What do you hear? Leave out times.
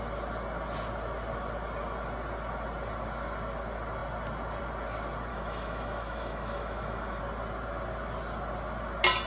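Steady room hum with a few light clicks and clinks of blood-draw equipment being handled.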